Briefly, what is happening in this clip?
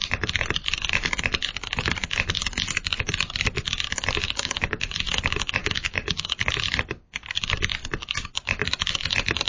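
Fast continuous typing on a Novel Keys NK65 Entry Edition mechanical keyboard. Its switches are lubed tactile frankenswitches, Nightwalker Solaris housings with Okomochi stems, and its stabilizers are plate-mounted. The typing stops briefly a few times.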